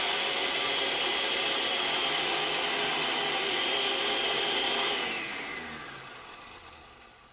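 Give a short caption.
Oster blender motor running at full speed, grinding clumps of scrap scenery foam into fine ground-foam powder.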